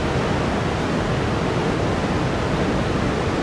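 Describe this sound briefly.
Waterfall rushing.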